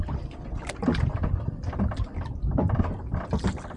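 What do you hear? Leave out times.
Water lapping and sloshing against a small outrigger canoe's hull, with wind buffeting the microphone and scattered light clicks and knocks.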